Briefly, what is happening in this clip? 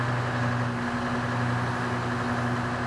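Scania R620's V8 diesel running at raised revs to drive the hook lift's hydraulics while the hook arm sets a container down onto the trailer.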